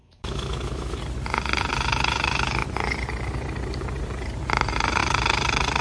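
Domestic cat purring while its head is scratched: a steady rumble that swells twice, for about a second and a half each time.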